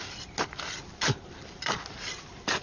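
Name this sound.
digging tool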